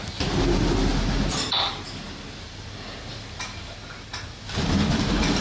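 Macaw flapping its wings on a rope perch while being bathed with a spray bottle, in two bouts of wing flutter, with a sharp brief clatter just under two seconds in and scattered light clicks.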